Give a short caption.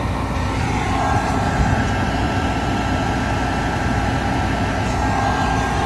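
Corded heat gun running.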